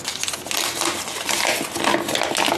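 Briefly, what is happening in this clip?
Thin printed wrapper of a Kinder Surprise toy crinkling as it is unwrapped and unfolded by hand, in quick irregular crackles.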